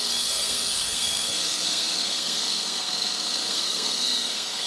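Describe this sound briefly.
Three-phase electric walk-behind floor saw cutting 75 mm deep into a concrete floor with a water-cooled diamond blade: a steady, loud, high-pitched running and grinding.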